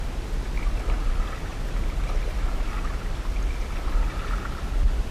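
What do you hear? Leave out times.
Canoe being paddled on a lake.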